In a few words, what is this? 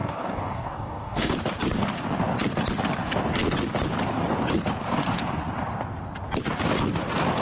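shotgun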